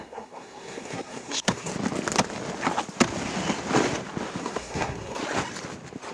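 Irregular crackles and sharp knocks over rough rustling noise, busiest in the middle, as a rider wrestles a snowmobile in deep snow beside a tree.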